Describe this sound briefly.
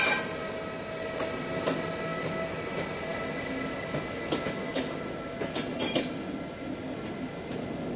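Passenger coaches hauled by a ZSSK class 383 Siemens Vectron electric locomotive roll past at low speed, with a steady rumble and irregular clacks of the wheels over rail joints and points.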